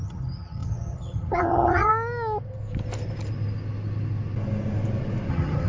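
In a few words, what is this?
cat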